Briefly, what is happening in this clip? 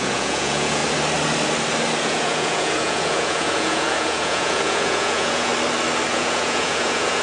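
Cabin noise of a 1960s four-seat light airplane in flight: the engine and propeller's steady, really loud drone, mixed with rushing air.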